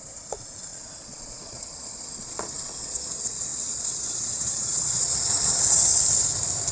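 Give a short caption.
Model railway train running along the track.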